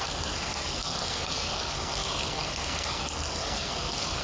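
Heavy rain pouring steadily, with scattered drops ticking on nearby surfaces.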